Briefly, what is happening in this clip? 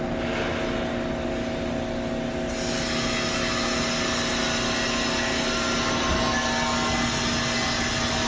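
Industrial machinery running steadily.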